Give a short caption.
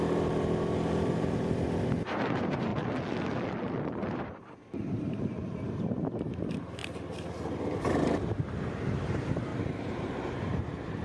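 Small motor scooter engine running while riding, with wind and road noise. The sound changes abruptly several times along the way, as at cuts between shots.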